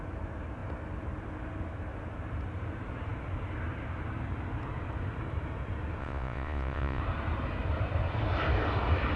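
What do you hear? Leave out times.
Jet airliner engine noise.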